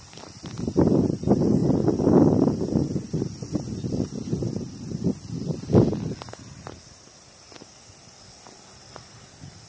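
Rustling and knocking handling noise, with footsteps on grass, as the recording phone is carried and moved about. It is loudest in the first six seconds, ends with one sharp knock about six seconds in, then drops to a faint hiss.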